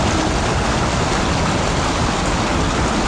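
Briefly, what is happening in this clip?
Small creek running over its rocky bed, a steady rushing of water.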